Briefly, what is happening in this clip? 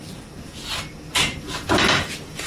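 A few short knocks and clatters, with some light rustling, from things being handled on a kitchen counter.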